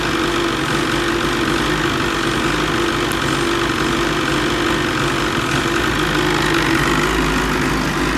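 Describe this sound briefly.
Lynx Radien snowmobile's two-stroke engine idling steadily on the stand.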